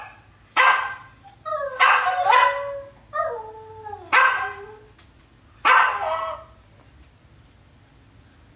Sound effects > Animals
This is the sound of a 10 year-old small, male Poodle/Chihuahua mix that is whining. Another dog can be heard sympathetically whining periodically.